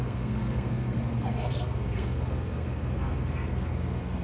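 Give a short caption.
Steady low hum and rumble of city street traffic.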